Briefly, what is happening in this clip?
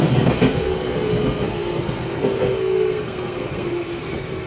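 Meitetsu 6000 series (first batch) electric train running, with the whine of its resistance-controlled traction motors and gears sliding slowly down in pitch as the train slows. Wheel clicks over rail joints sound now and then.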